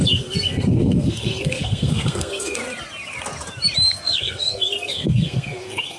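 Domestic pigeons' wings flapping in several short bursts as the flock comes out of the loft, loudest about half a second in, with pigeons cooing and birds chirping throughout.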